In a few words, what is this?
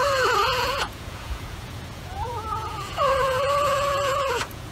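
turkey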